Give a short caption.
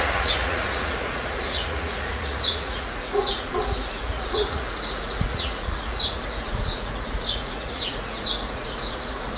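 Birds singing.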